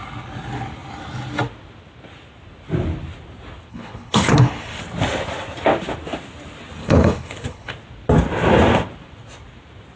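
Several separate wooden knocks and short scrapes, a second or so apart, the sharpest a bit past the middle, as a painted plywood board and a plastic comb are handled on a wooden table.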